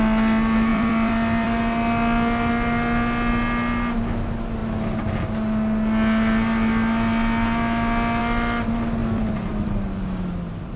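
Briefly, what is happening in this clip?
Honda Civic race car's engine heard from inside the cabin, pulling hard.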